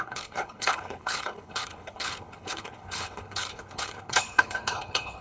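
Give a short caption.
Socket ratchet wrench clicking in long runs of quick, even clicks while a bolt is turned.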